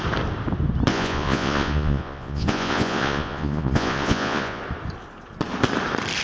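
Aerial fireworks going off: a rapid run of bangs and crackling as shells burst one after another, easing off briefly about five seconds in before picking up again.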